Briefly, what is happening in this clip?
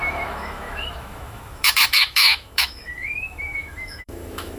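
White-rumped shama calling: short, sliding whistled notes broken by groups of sharp, dry clicks.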